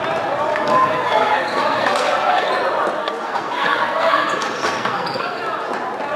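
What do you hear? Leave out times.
Floorball game play in a sports hall: players calling out to each other, with sharp clacks of sticks striking the plastic ball and each other, echoing in the large hall.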